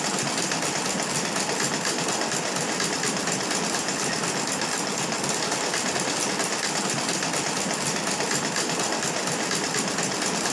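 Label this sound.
sewing machine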